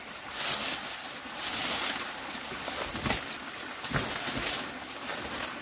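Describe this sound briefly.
Plastic bags rustling as they are handled and unpacked, with scattered sharp clicks and knocks of things being set down on a table.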